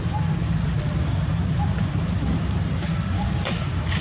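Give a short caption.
Outdoor ambience: runs of short, high rising chirps over a steady low rumble.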